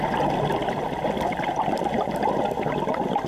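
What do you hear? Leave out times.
Scuba diver's breathing heard underwater.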